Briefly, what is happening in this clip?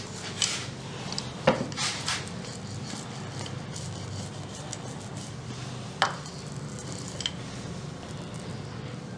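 Metal ribbed fiberglass consolidation roller rolled back and forth over resin-wet fiberglass mat, pressing it down to wet it out and work out air.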